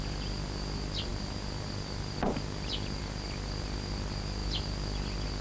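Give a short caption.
A faint, steady, high-pitched whine.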